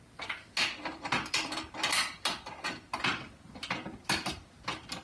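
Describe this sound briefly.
Ratchet wrench clicking in quick runs of strokes as bolts on a steel press frame are tightened.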